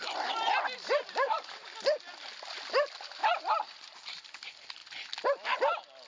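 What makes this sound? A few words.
dog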